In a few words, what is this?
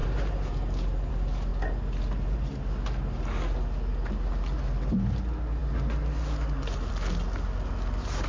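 vehicle engine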